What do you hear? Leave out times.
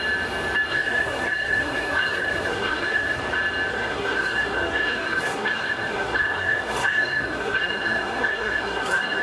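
A passenger diesel locomotive standing at a platform with a steady high-pitched whine.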